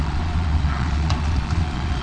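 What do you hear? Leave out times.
Slow, irregular typing on a computer keyboard: scattered single key clicks over a steady low background hum.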